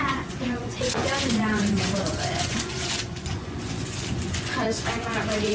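A person's voice, low and indistinct, in short stretches, with one sharp knock about half a second in.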